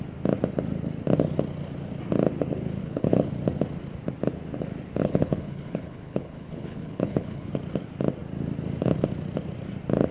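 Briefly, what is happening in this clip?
Domestic cat purring steadily while being stroked on the head.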